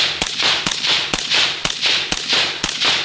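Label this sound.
rifle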